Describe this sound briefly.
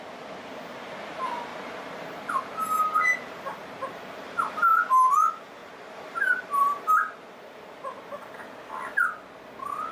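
Pied butcherbird singing: a long, unbroken run of short, clear fluting whistles, many sliding up or down in pitch, separated by brief pauses.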